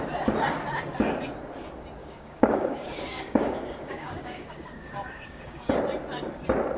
Gladwin Rd, Colchester, UK - New Years Eve Ambience, 2018-19
Recording from my friends balcony in a street in Colchester, listening to the fireworks and people singing in the surrounding gardens etc. Recorded with Mixpre6 and USI Pro - original recording was 2 hours long but I decided to cut to the main part, as the rest was just silence or distant talking
1 January 2018